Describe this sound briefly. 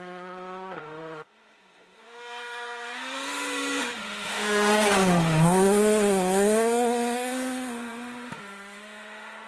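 Rally car engines on a snow stage being revved hard. The pitch climbs and drops again and again through gear changes and throttle lifts.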